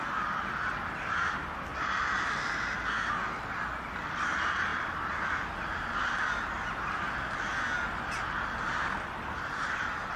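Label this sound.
crow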